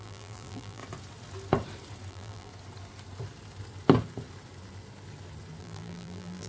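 Tomato stew sizzling faintly in a steel pan, with two sharp knocks of a wooden spoon against the pan as the stew is scooped out; the second knock, a couple of seconds after the first, is the louder.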